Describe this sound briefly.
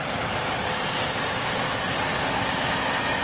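John Deere S690 combine harvester running at work in a corn field: a steady, loud machine noise of engine and threshing.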